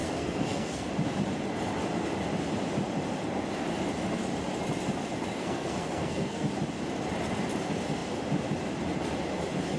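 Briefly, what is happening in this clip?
Empty freight flat wagons rolling steadily past, with a dense rumble and repeated wheel beats over the rail joints.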